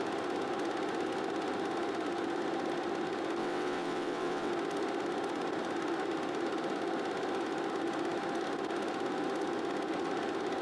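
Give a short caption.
Steady mechanical whirring of a small machine running at a constant speed, with an unchanging pitch and level throughout.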